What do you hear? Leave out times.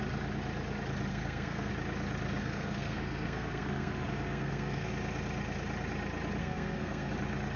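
Diesel tractor engine running steadily at an even speed.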